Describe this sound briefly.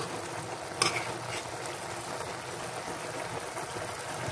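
Chicken, tofu and broccoli simmering in oyster sauce in a wok with a faint, steady sizzle.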